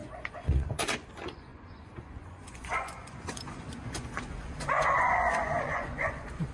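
A dog barking, once about two and a half seconds in and then in a longer run of barks about four and a half seconds in. About half a second in there is a single heavy thump, the camper's front storage lid being shut.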